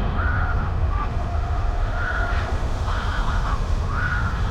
23:39 Berlin, Buch, Moorlinse - pond, wetland ambience
Deutschland, October 2021